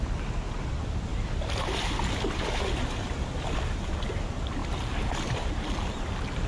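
A hooked salmon thrashing and splashing at the water's surface, starting about a second in, with scattered sharp slaps. Under it there is a steady low rumble of wind on the microphone.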